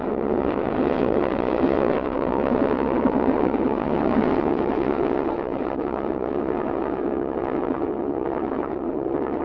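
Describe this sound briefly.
Steam-hauled passenger train passing, its coaches rolling with wheel clatter over the rail joints.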